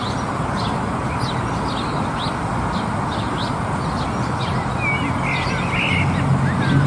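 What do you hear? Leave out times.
Many small birds chirping and singing together, short high calls tumbling over one another, over a steady low hum.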